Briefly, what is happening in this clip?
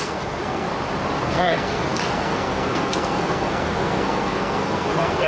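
About eight sharp taps and knocks scattered through the stretch, from a hammer striking a VW 1600 engine case to break the seal between its halves, over a steady background hum.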